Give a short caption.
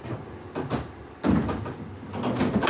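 A few knocks and clatters as objects are handled.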